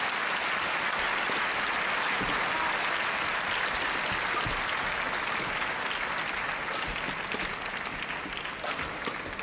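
Arena crowd applauding after a badminton rally: a dense, even clapping that holds steady, then slowly dies down over the last few seconds.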